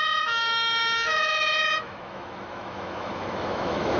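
Fire engine's two-tone siren sounding three notes, alternating between a higher and a lower pitch, then cutting off about one and a half seconds in. After that a MAN fire tanker truck's engine and tyre noise grows louder as it drives past.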